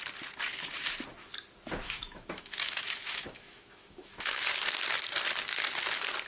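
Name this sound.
plastic wrapper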